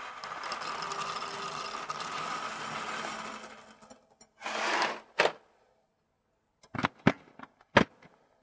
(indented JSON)
{
  "title": "Splat! Cakes N Such - Coffee Grinder",
  "date": "2020-02-21 09:45:00",
  "description": "Audio recording of a coffee grinder being used at Splat! Cakes N' Such, a made from scratch bakery that also serves hand crafted coffee drinks. Audio consists of coffee beans being poured into a coffee grinder, coffee grinder operating, ground coffee being poured into a container, and the process repeating.",
  "latitude": "34.36",
  "longitude": "-84.05",
  "altitude": "366",
  "timezone": "America/New_York"
}